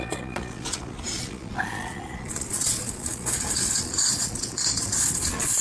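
Plastic packaging crinkling and rustling in irregular bursts with small clicks, starting about halfway through, over a faint steady hum.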